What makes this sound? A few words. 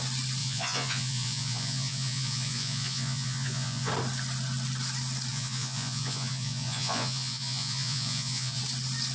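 stir-frying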